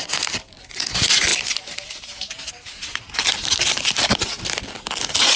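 Crinkly printed plastic wrapper of a Miniverse mini-pack being torn open and crumpled by hand, in several rustling bursts, the loudest near the end.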